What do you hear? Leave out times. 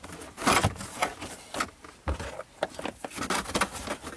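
Hands feeding a thick positive power cable behind plastic trim panels and carpet.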